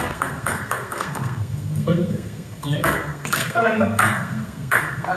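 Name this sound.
table tennis ball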